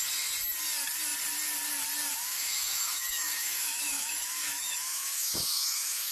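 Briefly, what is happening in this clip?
Handheld electric carving grinder cutting into wood: a steady motor whine that keeps dipping and recovering as the bit bites into the wood, over a dense grinding hiss.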